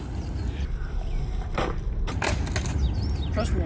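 Skateboard attempting a heelflip on concrete: a tail pop, then a louder clack of the board hitting the concrete under a second later.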